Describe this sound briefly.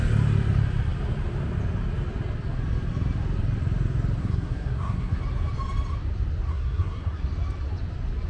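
City street traffic: motorbikes, tuk-tuks and cars running by over a steady low rumble.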